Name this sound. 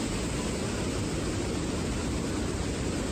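waterfall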